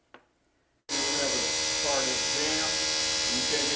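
Battery-powered hydraulic rescue tool's motor running with a loud, steady buzz that starts abruptly about a second in. Faint voices sound beneath it.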